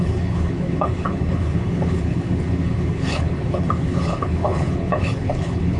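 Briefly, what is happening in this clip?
Wooden pestle scraping and tapping crushed sweet corn off a round wooden board into a ceramic bowl: a scatter of short clicks and knocks over a steady low hum.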